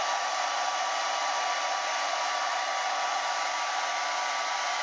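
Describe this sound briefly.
Hair dryer running steadily on its lowest setting, a continuous rush of blown air with a faint steady whine, aimed close at crayon tips to melt the wax.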